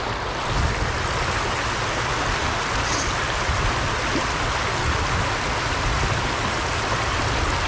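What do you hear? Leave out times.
Running stream water: a steady rushing hiss with a low rumble underneath.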